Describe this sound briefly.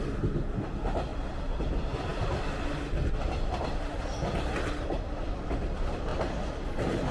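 A 185 series electric express train running, heard through its open side window: a loud steady rumble of wheels on rails and rushing air, with clacks here and there.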